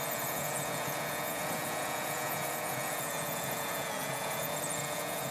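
Massey Ferguson 5713S tractor's four-cylinder diesel engine running steadily under load while pulling a reversible plough through the ground, with a steady high-pitched whine over it.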